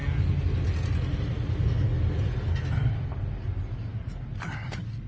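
Nissan Navara engine idling with a steady low rumble through its new full exhaust, which has no resonator. A few short knocks and rubs come near the end.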